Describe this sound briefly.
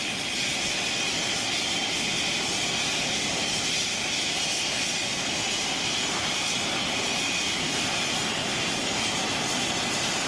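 English Electric Lightning jet engines running at idle: steady jet noise with a high whine.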